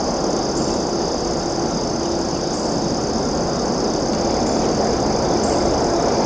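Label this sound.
ambient noise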